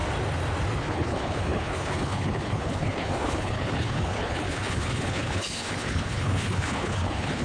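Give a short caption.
Norfolk Southern double-stack intermodal freight train rolling past at close range: a steady, loud rumble of freight car wheels on the rails, with a few sharp clicks.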